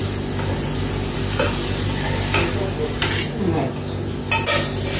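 Steady faint sizzle and hiss of oil heating in a kadai on a gas burner, with a few light clinks of a steel spatula against a steel plate as an omelette is slid onto it.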